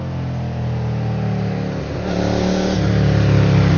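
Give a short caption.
Suzuki SV650 V-twin with a MIVV Oval aftermarket exhaust, accelerating hard through the gears and passing close by in separate drive-bys. The pitch climbs with each gear and drops as the bike goes past.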